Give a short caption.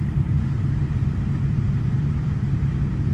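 Cabin noise of a Fokker 50 turboprop airliner in flight: a steady drone from its twin turboprop engines and six-blade propellers.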